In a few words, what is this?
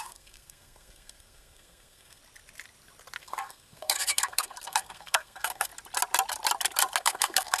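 egg beating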